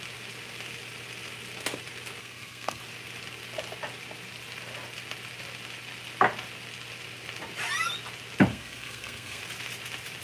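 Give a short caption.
Chopped vegetables frying in a pan of oil, a steady sizzle, with a few sharp knocks and clinks of kitchen utensils.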